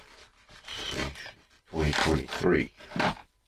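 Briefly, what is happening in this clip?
Cardboard retail box being pried open and foil-wrapped trading card packs slid out and handled: a string of short, intermittent scrapes and rustles.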